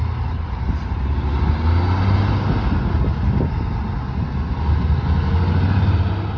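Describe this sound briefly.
Diesel engine of a cab-over semi-trailer truck pulling a B-double, passing close as it accelerates away through a roundabout. It makes a loud, steady low drone under load.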